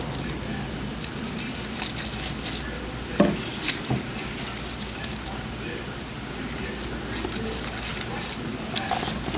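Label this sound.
ribbon handling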